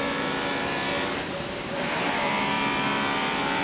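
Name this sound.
vehicle engine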